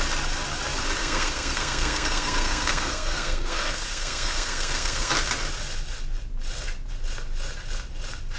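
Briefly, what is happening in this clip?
Small electric motor and gears of a Lima model tank locomotive running slowly on the track.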